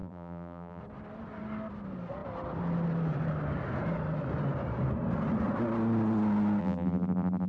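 Rally car engine at full throttle on a tarmac stage, approaching and passing close, its note stepping up and down through the gears. It grows louder as the car nears, is loudest near the end, then cuts off sharply.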